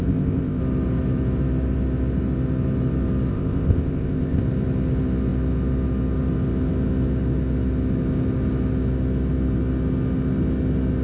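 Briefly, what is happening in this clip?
Boeing 757-200's jet engines running steadily, heard inside the passenger cabin as a constant droning hum with several held tones over a low rumble.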